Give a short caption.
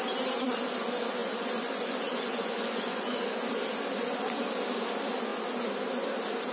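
Steady hum of a honeybee colony in an opened hive, with a few sharp knocks from the wooden frames being pried and lifted.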